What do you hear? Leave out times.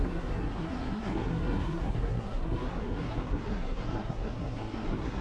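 Motorboat under way on open sea: wind buffeting the microphone over water rushing and slapping along the hull, with a steady engine drone underneath.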